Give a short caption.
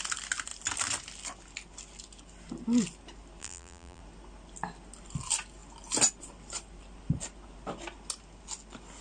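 Close-up eating sounds: chewing and crunching of crab meat and raw salad leaves, heard as irregular wet clicks, smacks and crackly crunches.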